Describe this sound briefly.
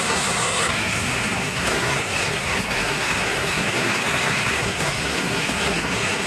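Heavy hail falling on a lawn and garden plants: a steady, dense pelting noise without let-up.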